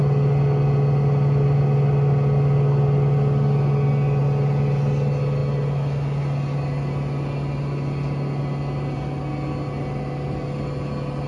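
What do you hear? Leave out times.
LeBlond Regal Servo Shift 26" x 144" engine lathe running under power.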